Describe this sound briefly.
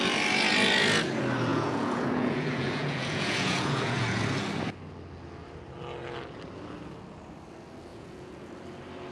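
A pack of classic-class dirt-track race cars running at racing speed, their engines rising and falling in pitch as the drivers work the throttle on an awfully slick track.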